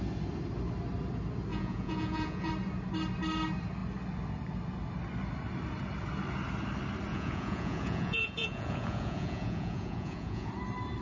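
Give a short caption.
Diesel tractor engines running steadily as a line of tractors drives slowly past, with short horn toots.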